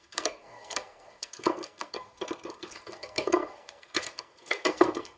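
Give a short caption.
Metal claw clippers snipping and clinking while a pine grosbeak's overgrown claws are trimmed, with handling rustle. The sound is a run of irregular sharp clicks and rattles in clusters, with short quieter spells in between.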